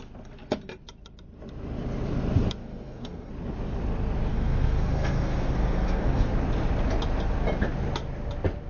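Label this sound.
boat engine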